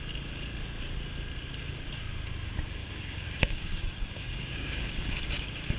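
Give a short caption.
Small motor scooter running at low speed along a dirt road.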